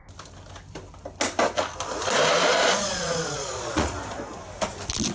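Battery-driven toy foam-dart blaster's motor whirring up after a couple of clicks, then winding down in falling pitch. Sharp clicks and knocks near the end.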